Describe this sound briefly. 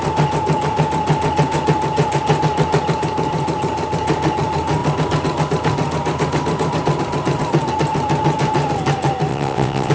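CNY portable computerised embroidery machine stitching: rapid, even needle strokes over a steady motor whine that steps down slightly in pitch a couple of times.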